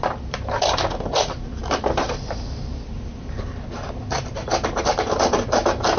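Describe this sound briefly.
Small spring-loaded scissors of a vintage Wenger Swiss Army knife, carbon steel with a screw pivot, snipping.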